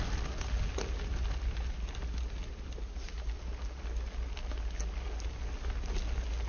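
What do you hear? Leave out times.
Hardtail mountain bike riding over a rocky dirt singletrack: tyres crackling and crunching on the gravel, with sharp clicks and knocks as the bike jolts over rocks, over a steady low wind rumble on the microphone.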